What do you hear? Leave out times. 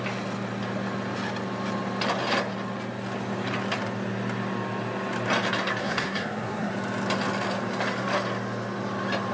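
Sumitomo SH210 hydraulic excavator's diesel engine running steadily under load, with a faint steady whine and a few sharp clanks as the bucket and arm work.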